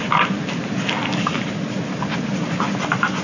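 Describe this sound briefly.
Greyhound nosing and licking at a plastic Nina Ottosson Tornado dog puzzle.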